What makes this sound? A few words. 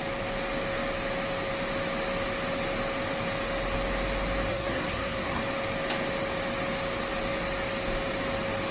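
diesel locomotive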